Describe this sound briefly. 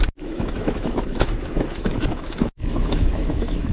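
Mountain bike climbing a rocky trail of loose stones: tyres crunching over gravel with many quick clicks and rattles from the bike, over low wind rumble on the microphone.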